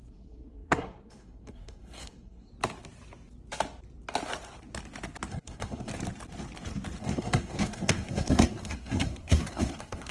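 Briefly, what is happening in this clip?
Many separate knocks, taps and clunks of plastic bottles, jugs and containers being handled and set down on a metal-mesh rolling cart.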